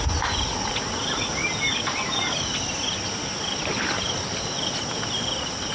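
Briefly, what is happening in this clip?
Steady chorus of insects buzzing continuously at two high pitches.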